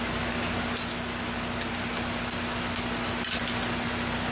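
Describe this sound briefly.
Hard plastic clicks and knocks from a Ryobi 18-volt battery pack and its plastic holder being handled and pressed into place: about five sharp knocks.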